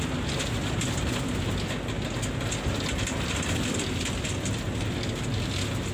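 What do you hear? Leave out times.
Steady engine hum and road noise of a moving bus.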